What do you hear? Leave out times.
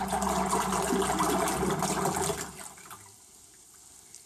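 Electric trolling motor running submerged in a tub of water, its propeller churning and splashing the water with a steady hum under it.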